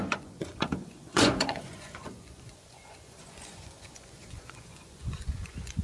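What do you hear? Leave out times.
Handling noises: scattered clicks and a few sharp knocks as a wind-up kitchen egg timer is set and a sheet-metal generator enclosure door is worked.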